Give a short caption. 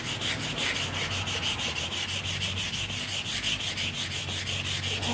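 Sandpaper rubbing over body filler by hand in quick, even back-and-forth strokes.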